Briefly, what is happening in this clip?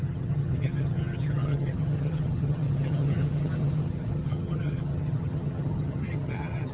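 Ford 302 V8 engine of a 1982 F-150 pulling the truck along, heard from inside the cab as a steady low drone.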